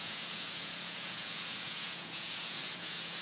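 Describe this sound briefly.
Paint being sprayed.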